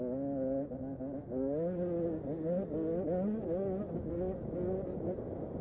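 85cc two-stroke motocross bike engine revving hard, its pitch climbing and dropping several times as the throttle is worked and it shifts through gears.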